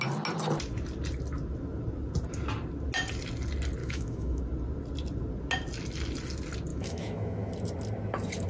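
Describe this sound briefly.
Wooden spoon knocking and scraping against a ceramic bowl while rice is mixed.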